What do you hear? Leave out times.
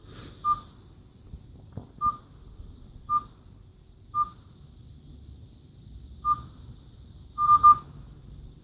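U8S smartwatch's touchscreen key beep: short single beeps of one high pitch as the screen is tapped, about a dozen in all at uneven intervals.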